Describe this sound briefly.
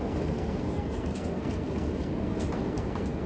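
Steady low rumble inside the cabin of an Airbus A340-600 parked at the gate, with scattered light clicks.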